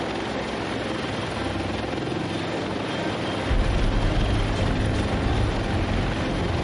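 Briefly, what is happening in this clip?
Helicopter hovering with its rotor and engine running steadily.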